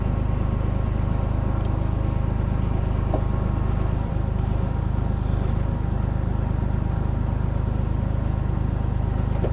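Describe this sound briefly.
Tractor engine running steadily, driving the hydraulics of an FTG Forest FB42 timber crane as it is worked.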